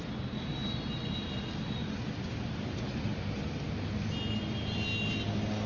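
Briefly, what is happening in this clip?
Steady street traffic noise with a low engine hum running underneath and a few short high tones.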